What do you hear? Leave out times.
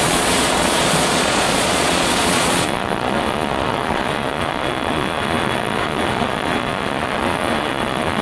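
Multicam 1000 Series CNC router running: its spindle, dust extraction and vacuum hold-down table fan make a steady, loud rushing noise with a faint high whine.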